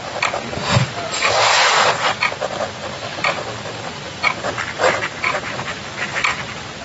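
Pen writing on notebook paper: faint scratching strokes and small ticks, with a slightly louder rustle about a second in.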